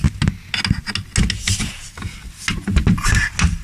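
Irregular knocks, clicks and rustling from a handheld phone being moved and handled, a dozen or so sharp taps spread unevenly through.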